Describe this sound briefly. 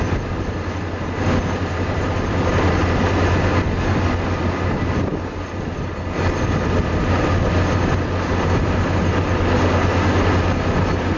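Truck-mounted borewell rig drilling on 400 psi compressed air from a Vesta VA650X2 diesel-driven portable screw compressor.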